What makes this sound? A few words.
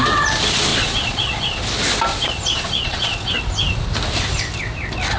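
rake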